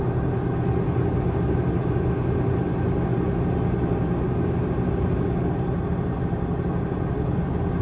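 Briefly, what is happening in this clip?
Iveco Midirider bus with its six-cylinder Iveco Tector 6 diesel engine running steadily, the engine note holding one pitch throughout.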